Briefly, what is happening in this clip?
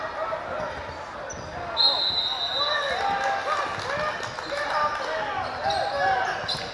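Basketball game in a large gym: many voices talking and calling out from the sidelines, with short high squeaks several times and the ball bouncing.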